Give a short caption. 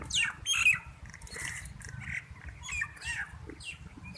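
Small birds chirping.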